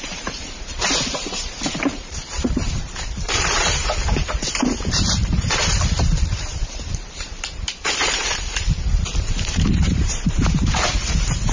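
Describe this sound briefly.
Walnuts falling from a walnut tree as its branches are shaken, landing with irregular knocks and thuds in the grass and leaves, over a low rumble.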